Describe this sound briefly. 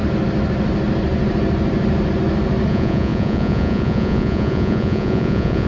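Cabin sound of a 1999 Volvo B10L bus under way: the rear-mounted engine and drivetrain running steadily over road noise.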